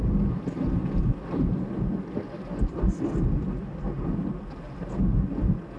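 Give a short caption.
Perodua Bezza car driving: a low, uneven rumble of engine and road noise.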